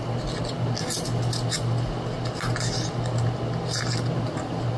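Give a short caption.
A sheet of origami paper being handled and folded by hand, with scattered short crackles and rustles as a flap is tucked into a pocket and creased, over a low steady hum.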